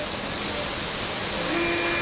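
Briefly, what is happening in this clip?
CNC router spindle at 10,000 rpm driving a 1/8-inch carbide spiral up-shear bit through 1/8-inch 2024-T3 aluminium sheet in shallow 0.020-inch passes. It makes a steady high hiss with a pitched cutting tone on top.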